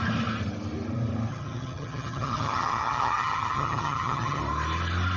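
Volkswagen Golf Mk2 driven hard through slalom cones, its engine revving up and easing off. Its tyres squeal, briefly at first and then loudly and steadily from about two and a half seconds in as it slides through a tight turn.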